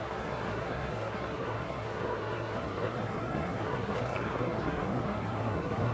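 Cabin noise of a Citroen Ami electric car driving on a wet country lane: a steady rumble of road and tyre noise, slowly building a little louder.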